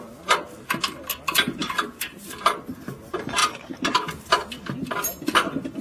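Irregular metal clicks and clinks of steel parts being handled and fitted by hand on a walking-tractor reaper during assembly, several knocks a second.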